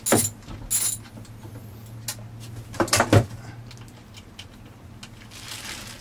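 Metal clinks and knocks of a battery cable's ring terminal and post hardware being handled as the positive lead comes off a deep-cycle battery: several sharp clinks, the loudest about two and a half seconds in, over a steady low hum.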